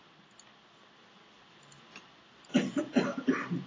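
A person coughing and clearing their throat in a short, broken run of about a second, near the end. Faint clicks come before it.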